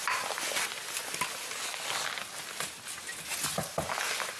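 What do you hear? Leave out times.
Snow crunching and clothing rustling as a person shifts about on their knees and handles a metal mug.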